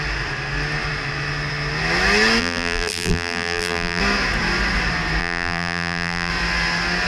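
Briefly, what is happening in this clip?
Polaris Indy Trail 500 snowmobile's two-stroke engine, heard from the rider's seat, revving up and easing off several times as it pushes through powder and drifts.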